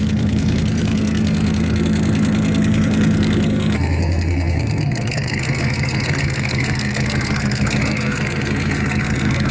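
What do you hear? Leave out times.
Ford LTD's straight-piped, true-dual-exhaust 302 small-block V8 running loud at the tailpipe and being revved, its note stepping up and down several times.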